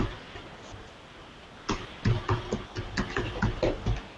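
Typing on a computer keyboard: a couple of keystrokes, a short pause, then an irregular run of about a dozen sharp key clicks.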